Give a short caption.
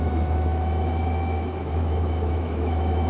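Car driving with a loud gear whine from the gearbox over the engine's hum.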